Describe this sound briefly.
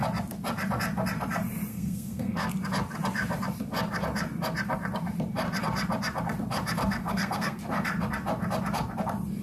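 A coin scratching the coating off a paper lottery scratch-off ticket in quick back-and-forth strokes, with several short pauses between spots.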